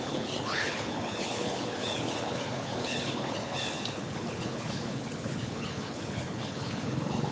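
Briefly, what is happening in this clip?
A series of short, high, chirping animal calls over outdoor ambience, with a low steady hum underneath.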